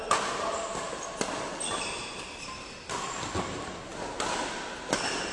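Badminton rackets striking the shuttlecock back and forth in a doubles rally: a series of sharp smacks, about one a second.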